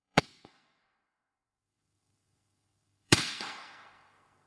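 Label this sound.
rifle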